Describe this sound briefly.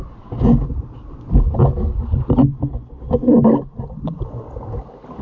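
Muffled underwater rumbling and sloshing of churning water, coming in irregular surges.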